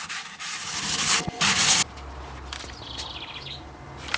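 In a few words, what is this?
sander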